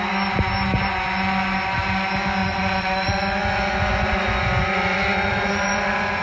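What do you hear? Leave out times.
DJI Phantom 4 Pro quadcopter's propellers whining steadily in flight as it hovers and manoeuvres.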